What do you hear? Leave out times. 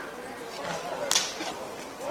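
Scattered shouts and calls from people at a football match.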